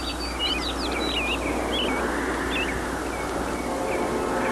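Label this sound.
birds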